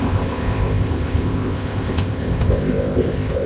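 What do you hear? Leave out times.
Opel Kadett C race car's engine heard on board, running hard under load.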